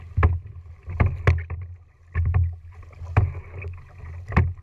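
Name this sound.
kayak paddle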